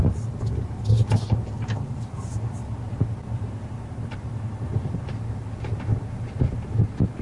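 Steady low hum of a car driving, heard from inside the cabin, with scattered short knocks and thumps; the loudest comes near the end.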